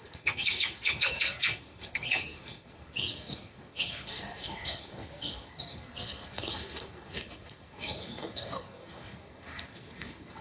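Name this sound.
bird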